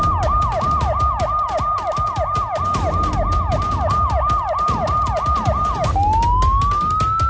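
Police vehicle siren in fast yelp mode, a falling sweep repeated about three times a second. About five and a half seconds in it switches to a slow rising wail. A low rumble runs underneath.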